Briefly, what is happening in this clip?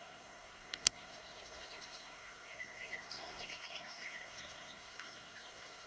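Small birds chirping faintly.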